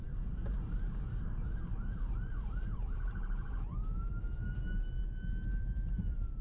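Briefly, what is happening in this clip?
Ambulance siren heard from inside a moving car: a yelping pattern of rising sweeps that speeds up into a rapid warble.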